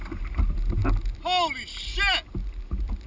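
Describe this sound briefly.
Wind rumbling on a small camera's microphone and water splashing around a fishing kayak at sea while a fish is fought on rod and line.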